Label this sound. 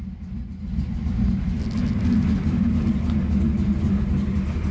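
car engine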